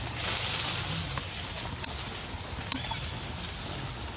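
Outdoor ambience with a steady high hiss. A brief rustling hiss comes about half a second in, and two sharp clicks follow just under a second apart in the middle.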